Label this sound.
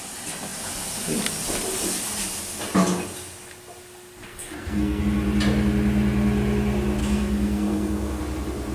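elevator pump motor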